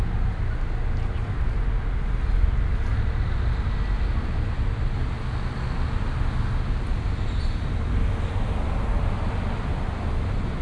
Construction Sound, Birds sound, Traffic Sound, Environmental sounds
Please turn up the volume
Binaural recordings, Zoom H4n+ Soundman OKM II
24 February, ~14:00